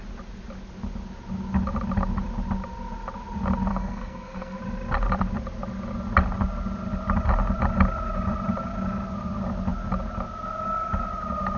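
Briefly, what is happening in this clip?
Wind buffeting the microphone of a kite-borne camera high in the air: a steady low rumble.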